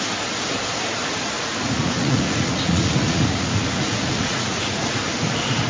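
Steady rain hiss with a low thunder rumble that swells about two seconds in and eases off after about four seconds.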